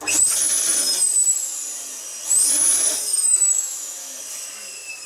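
Small electric balloon pump running in two back-to-back bursts of about two seconds each, inflating a long modelling balloon; each burst starts with a high motor whine that rises then falls slightly in pitch, and the second tails off gradually.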